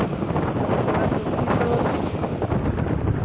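Wind buffeting the microphone: a continuous, uneven low rumble with gusty flutter.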